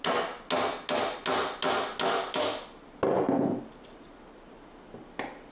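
Hammer tapping a metal punch to drive the bamboo retaining peg (mekugi) out of a katana's handle: seven sharp, briefly ringing taps at about three a second. They are followed by two duller, heavier knocks and, near the end, a single light click.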